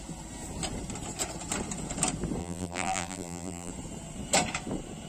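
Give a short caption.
Diesel engines of farm tractors and a JCB 3DX backhoe loader running hard under load: a steady low rumble.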